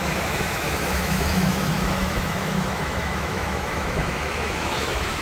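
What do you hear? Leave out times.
Steady road traffic noise: vehicles running, with a low engine hum underneath.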